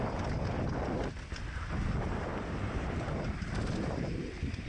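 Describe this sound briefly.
Wind buffeting a camera microphone carried on a mountain bike riding down a trail: a continuous loud rushing roar that dips briefly a few times.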